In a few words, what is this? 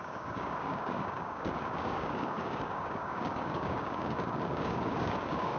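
skateboard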